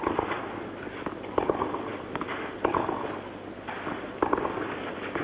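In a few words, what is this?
tennis ball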